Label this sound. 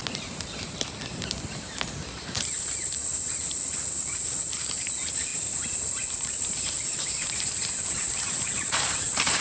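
cicada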